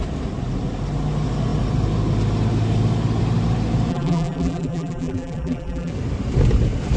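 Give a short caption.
Car cabin noise while driving at road speed: a steady engine and tyre hum heard from inside the car, its low note rising and falling with the engine.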